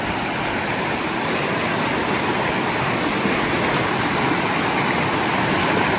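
Steady rush of a shallow creek flowing over rocks, with water washing in and out of a plastic gold pan being panned in the current.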